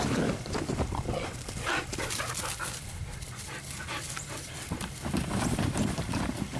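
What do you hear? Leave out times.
Dogs running and playing on grass: quick, repeated paw thuds and scuffling.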